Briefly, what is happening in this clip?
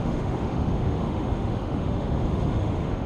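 Wind buffeting the camera microphone over the rumble of a mountain bike rolling fast along a dirt singletrack trail, with occasional clicks and rattles from the bike.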